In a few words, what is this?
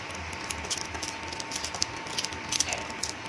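magnetic balls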